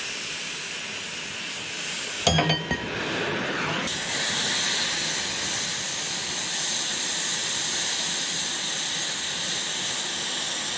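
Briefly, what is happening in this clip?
Oxy-fuel cutting torch hissing steadily as it cuts through 1/8-inch flat steel bar.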